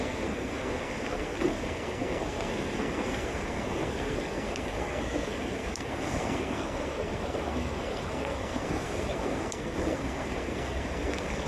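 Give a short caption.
Steady rush of flowing water.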